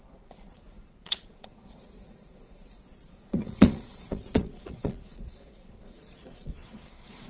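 A whiteboard eraser handled and wiped over a small whiteboard: a sharp tap about a second in, then a cluster of knocks and thumps against the board from about three and a half to five seconds, followed by a faint steady hiss.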